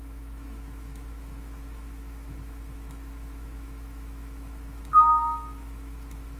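Steady low electrical hum with a few faint clicks. About five seconds in comes one short two-tone computer beep, its higher tone the stronger.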